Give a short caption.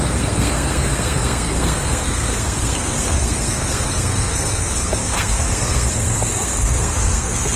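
Insects calling in a steady, high-pitched drone, over a low background rumble.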